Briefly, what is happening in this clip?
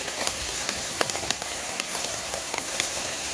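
Heavy rain falling steadily, with many sharp drop hits close by.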